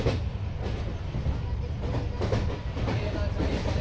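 LHB passenger coach running at speed: a steady low rumble of wheels on rail, with sharp clicks at irregular spacing as the wheels pass over rail joints. Heard from an open coach window.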